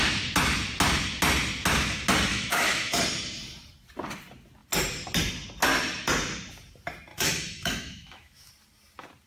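Hammer blows on the bolts of a bolted tank-wall fitting, a little over two strikes a second: a steady run of about eight blows, a brief pause, then a second run of gradually lighter blows that stops about eight and a half seconds in.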